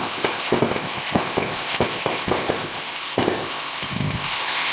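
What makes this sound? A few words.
fireworks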